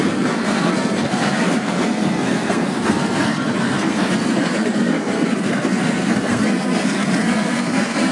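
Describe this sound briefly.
Floodwater of a river in flash flood rushing past in a torrent: a loud, steady roar that does not let up.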